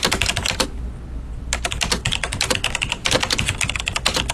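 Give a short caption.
Rapid typing on a computer keyboard.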